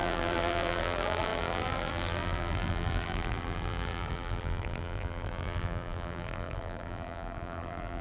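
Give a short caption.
Twin-turbofan F-15 jet fighter flying past.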